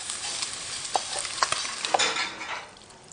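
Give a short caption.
A kitchen knife chopping fresh ginger on a wooden cutting board, a few sharp chops.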